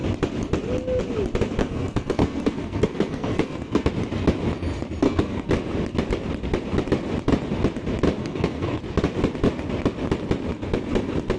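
A continuous barrage of aerial fireworks and firecrackers: many sharp bangs and crackles in rapid succession, with no let-up.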